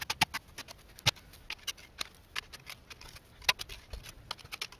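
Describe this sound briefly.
Metal digging tools working stony soil in a hole: the blade scraping and knocking against bits of rock and loose stones, in bursts of rapid sharp clicks and clinks with brief pauses.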